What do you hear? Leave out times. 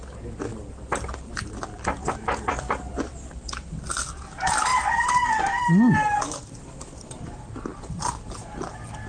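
Crisp crunching bites and chewing of fried pork strips close to the microphone.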